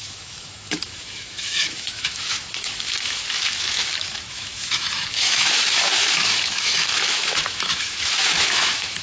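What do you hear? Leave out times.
Long-handled, metal-tipped digging tool striking and scraping into loose forest soil among tree roots, with dirt crunching and falling, in quick runs of blows.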